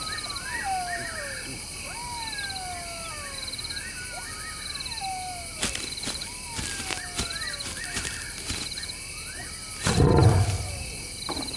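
Night bush ambience of crickets trilling and repeated falling whistled calls. Then, about ten seconds in, a lion at a kill gives a short, loud growl.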